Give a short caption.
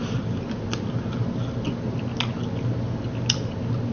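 Close-miked mouth sounds of someone chewing food from a seafood boil.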